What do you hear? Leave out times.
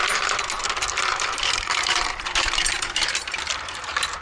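Glass marbles rolling and clicking through a plastic Galt marble-run track, with water splashing and trickling down the pieces alongside them. There are many small, irregular clacks throughout.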